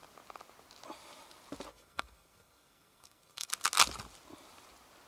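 Light scrapes, clicks and crunches of hands handling things, with a louder cluster of crunching about four seconds in.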